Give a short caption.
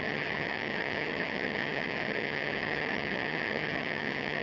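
Small mountain stream cascading over rocks, a steady rush of falling water.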